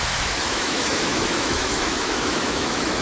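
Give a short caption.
Steady, even rushing hiss of the cyclone's wind and rain, with no single sound standing out.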